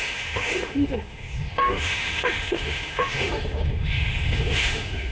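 A wooden stirring stick scraping around a metal cooking pot of liver and tomatoes, over a steady sizzle from the pot. In the middle come a few sharp, ringing knocks of the stick against the pot.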